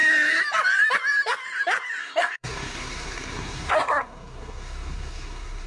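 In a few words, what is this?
dog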